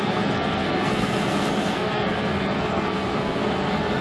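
Steady machine hum in the room, an even whir with a faint steady tone and no changes.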